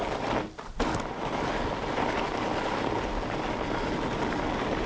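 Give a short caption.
Fat bike riding over a frozen, rutted trail.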